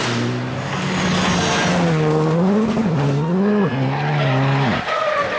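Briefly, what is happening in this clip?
Rally car engines at full throttle, one car after another, revving up and dropping sharply through gear changes and lifts for corners.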